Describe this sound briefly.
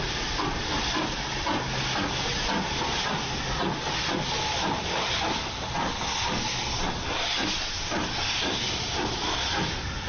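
Caledonian Railway 0-6-0 steam locomotive No. 828 running slowly in under steam: its exhaust beats in a steady rhythm over a continuous hiss of escaping steam.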